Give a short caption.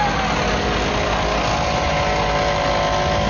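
Diesel engines of large farm tractors running as they drive past one after another, with horns tooting.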